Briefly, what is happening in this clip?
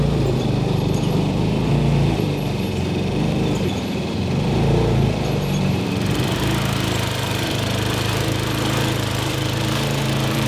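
Walk-behind rotary lawn mower running steadily as it cuts long grass.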